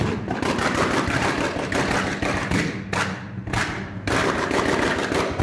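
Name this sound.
car exhaust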